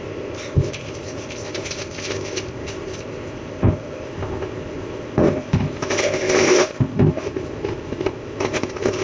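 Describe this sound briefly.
Metal pots, a wok and lids knocking and clattering in a stainless steel sink during hand dishwashing, in irregular clanks with busier stretches of scrubbing and handling, over a faint steady hum.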